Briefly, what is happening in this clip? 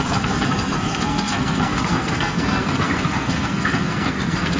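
LMS Stanier 8F 2-8-0 steam locomotive 48624 hauling a train of coaches.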